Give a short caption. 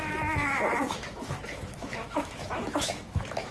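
Newborn puppies squealing and whimpering while they nurse.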